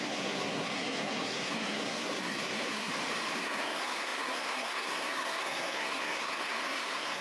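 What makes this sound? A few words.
stream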